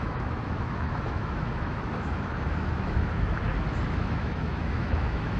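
Steady road and wind noise of a moving vehicle, strongest at the low end, with no distinct events.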